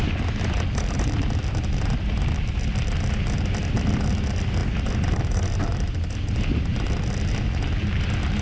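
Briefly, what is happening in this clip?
Mountain bike rolling along a dirt singletrack: continuous crunch and crackle of the tyres on the trail surface with small rattles from the bike, over a steady low rumble.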